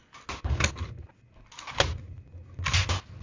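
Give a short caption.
Irregular sharp clicks and knocks of hand work at a bench: wooden glue-up pieces being set down and a red bar clamp being fitted and tightened over them.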